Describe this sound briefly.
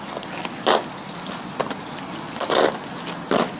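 Footsteps of high-heeled, lug-soled platform boots: heels clicking and soles scraping on a concrete path and squelching into the grass.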